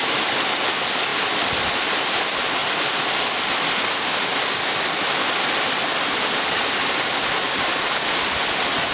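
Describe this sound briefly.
Mountain waterfall cascading over rock ledges and splashing into a shallow pool: a steady, even rush of falling water.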